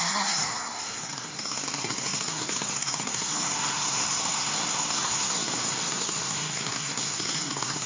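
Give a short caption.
Small chainsaw idling steadily and revving up several times, the pitch rising and falling back, as it cuts branches from an olive tree.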